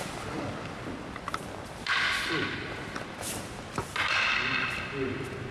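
Paired wooden bokken practice. A loud kiai shout comes about two seconds in. Near the end the two wooden swords meet with a single sharp clack, followed at once by a second loud shout, all in a large, echoing hall.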